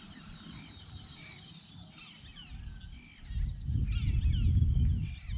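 Many wetland birds chirping and whistling from all around, with a steady high whine above them. A low rumble comes in about three seconds in and is the loudest sound.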